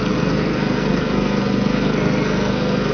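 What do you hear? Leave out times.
Firman W3650iE inverter generator started on its electric starter.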